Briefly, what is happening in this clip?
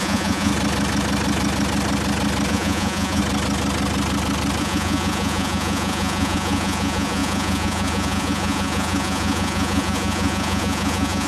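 An engine running steadily at idle with a fast, even pulse.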